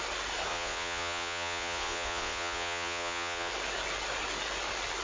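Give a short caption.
Steady radio hiss from a software-defined radio receiver tuned to the International Space Station's 2-metre downlink near 145.80 MHz, with no voice coming through between the astronaut's answers.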